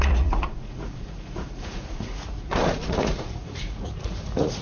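A deep low thud, then a few slow, soft footsteps on a floor.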